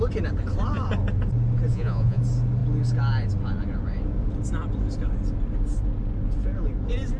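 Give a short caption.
A 1977 Chevy C10's 350 V8 crate engine and road noise droning steadily, heard from inside the cab while driving.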